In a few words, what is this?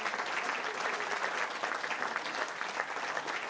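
audience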